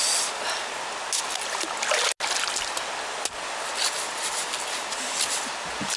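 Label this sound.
knife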